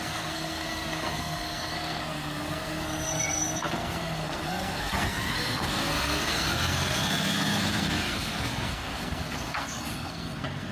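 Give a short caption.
Side-loading garbage truck at work.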